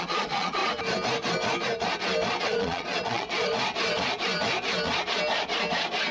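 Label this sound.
handsaw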